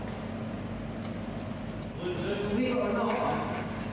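A man's voice talking indistinctly, loudest in the second half, over a steady low background hum.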